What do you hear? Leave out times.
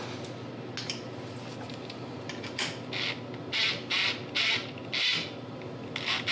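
Yellow DeWalt Atomic cordless driver driving the electric starter's mounting bolts.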